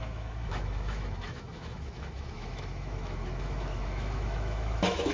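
Heavy diesel construction machine engine running with a steady low rumble. About four and a half seconds in there is a sudden loud clatter, and a sharp knock just before the end.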